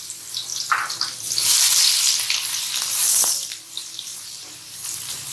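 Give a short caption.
Chopped onions sizzling in hot oil in an aluminium kadhai.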